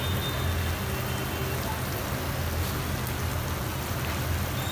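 Steady, even sizzling of bread bites frying in a pan under melting cheese, over a low steady hum.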